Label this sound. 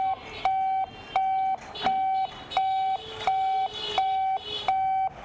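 level crossing alarm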